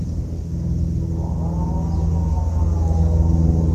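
A faint, steady low hum, with a faint whine about a second in that rises slowly and then falls away over the next two seconds.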